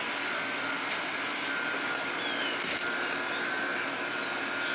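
Steady background hum of an outdoor restaurant deck, with a faint steady tone, a few light ticks and one sharp click about three seconds in.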